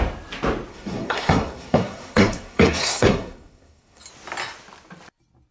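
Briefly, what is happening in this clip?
A run of about a dozen sharp knocks and thuds, irregularly spaced and some with a brief ringing.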